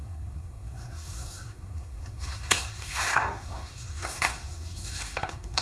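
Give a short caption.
Paper pages of a softcover children's picture book being turned and pressed flat by hand: irregular soft rustles and swishes.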